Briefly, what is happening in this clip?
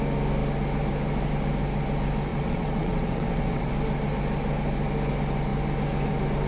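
Steady electrical hum of a stationary Siemens C651 train's air conditioning and onboard equipment, heard inside the car with the doors open.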